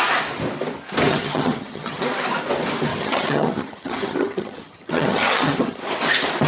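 Cardboard box being handled: flaps folding and rustling, and the heavy box scraping and knocking against a wooden tabletop as it is gripped and turned, in a series of irregular bursts.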